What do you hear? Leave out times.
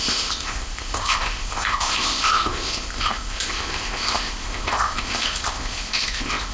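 Close-up mouth sounds of a person biting and chewing KFC fried chicken off the bone, with many short, irregular clicks and small crackles.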